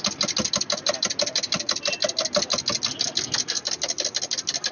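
A fork beating eggs fast in a small steel cup: quick, even clinks of metal on metal, about ten a second.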